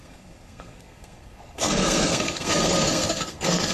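Sewing machine stitching a zip into a garment seam, run in three short bursts of about a second each starting about two seconds in, sewing a presser-foot's width from the edge.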